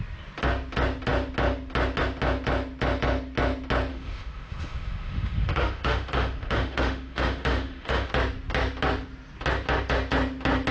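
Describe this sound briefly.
Paintless dent repair tap-down.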